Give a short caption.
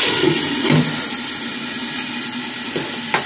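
Ground-meat patties sizzling in hot oil in a stainless steel frying pan, with a metal spatula scraping and clicking against the pan as they are turned.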